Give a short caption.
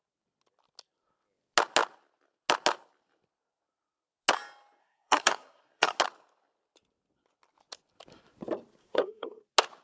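Pistol firing in rapid practical-shooting strings, heard from the shooter's own position.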